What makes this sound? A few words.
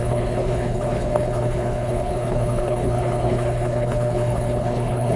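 drill press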